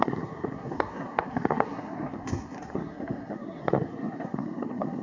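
Neighbourhood fireworks and firecrackers going off: a scattered run of sharp pops and bangs, several a second at times, over a continuous background rumble of more fireworks.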